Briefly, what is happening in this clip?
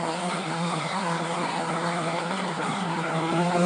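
Several two-stroke 125 cc underbone racing motorcycles running hard, their overlapping engine notes rising and falling again and again as they accelerate out of and brake into the corners.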